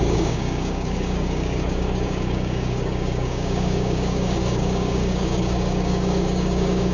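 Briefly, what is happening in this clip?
Portable sawmill's engine running steadily under load as the mill saws a walnut log.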